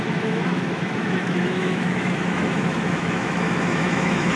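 Tow truck on the move: steady engine drone mixed with road noise.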